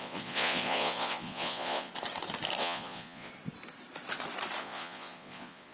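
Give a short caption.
Rustling and crinkling with quick clicks and taps, as takeout paper packaging and dishes are handled close to the microphone.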